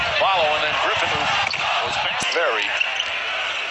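A basketball being dribbled on a hardwood arena court over steady crowd noise and voices.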